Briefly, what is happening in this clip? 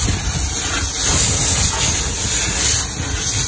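High-pressure water wand spraying a steady jet with a high hiss into a concrete pump hopper, blasting out the loosened sand and concrete packed under the back bearing during washout.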